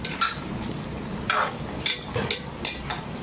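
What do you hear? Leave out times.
Metal ladle stirring a thick chicken, potato and carrot stew in a stainless steel wok, over a steady simmer.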